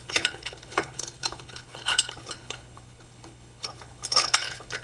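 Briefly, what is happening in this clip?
A muffler clamp and steel mounting plate being fitted around a bicycle frame tube by gloved hands: light, irregular metallic clicks and clinks in two clusters. A faint steady low hum runs underneath.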